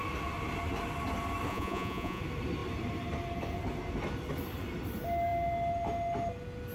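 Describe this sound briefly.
Electric commuter train running past at close range with a steady rumble and wheels clattering over the rails.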